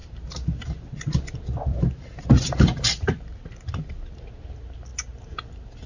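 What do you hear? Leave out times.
Kittens being handled and scrambling on a blanket and around a plastic pet carrier: scattered light clicks, scrapes and rustles.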